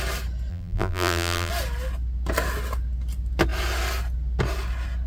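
Repeated rubbing and scraping on a desk surface, in several strokes about a second long, with a few light clicks between them.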